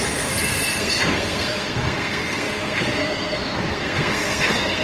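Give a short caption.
Loaded auto rack cars of a CSX freight train rolling past close by: a loud, steady rumble and rattle of wheels on rail, with a thin squealing tone from the wheels.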